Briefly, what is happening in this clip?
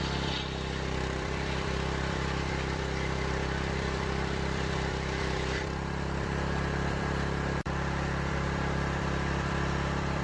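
Large circular table saw running steadily, its drive unit giving a constant engine-like hum with the blade spinning.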